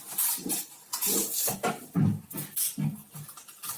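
Plastic cling film crinkling and dry corn sticks crunching as hands press them down into a bowl, an irregular run of short crackles. A few short, low vocal-like sounds come in between, the strongest about two seconds in.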